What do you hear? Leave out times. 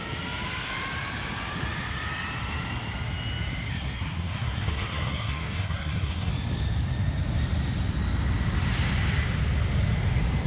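Boeing 767-300ER jet engines spooling up to takeoff power.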